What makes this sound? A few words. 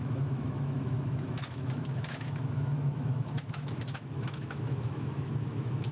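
noodle boiler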